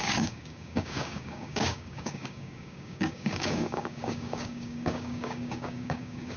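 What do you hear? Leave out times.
Packing tape being peeled and ripped off a cardboard shipping box in a string of sharp, irregular rips.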